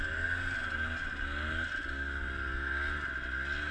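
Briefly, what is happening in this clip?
Ski-Doo Tundra 250 LT snowmobile's two-stroke engine running under load through deep powder, its revs rising and falling over and over.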